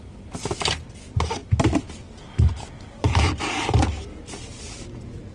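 Handling noise on a desk: a string of knocks and rustles for about four seconds as the phone and its packaging are moved about, the sharpest knock a little under two and a half seconds in.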